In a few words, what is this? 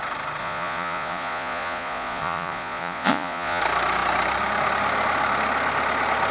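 loader engine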